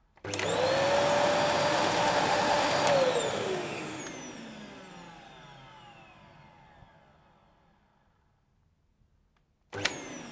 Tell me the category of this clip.
Sound effects > Objects / House appliances